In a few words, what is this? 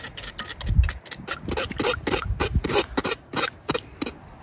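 sieve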